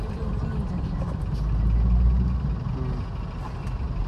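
Car on the move: low, steady engine and road rumble that swells louder for about a second around the middle.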